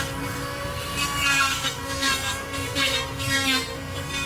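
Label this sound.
power tool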